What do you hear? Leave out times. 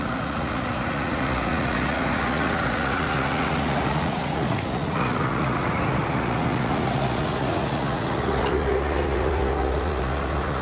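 Old diesel trucks driving past one after another, their engine notes rising and falling as they pull away and change gear.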